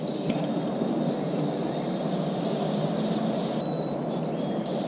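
A steady low hum with a few light metallic clinks, one sharper clink about half a second in, as small nuts are handled and threaded onto the studs of a Laycock overdrive unit.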